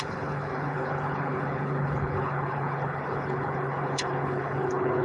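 Solar tracker controller clicking twice, about four seconds apart: the periodic clicking it keeps making while it scans, over a steady low hum.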